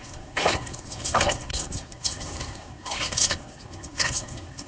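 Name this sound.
water splashing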